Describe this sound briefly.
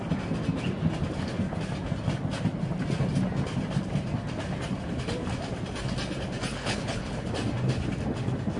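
Walking through an airport concourse: a steady rumble of footsteps and wheeled luggage on the tiled floor, with many small irregular clicks as the wheels run over the tile joints.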